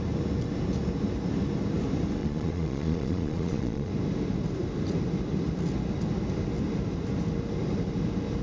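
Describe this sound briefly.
Cabin noise of a Boeing 737-500 on final approach, heard from a seat by the wing: a steady rumble from its CFM56-3 engines and the airflow, with a steady hum running through it.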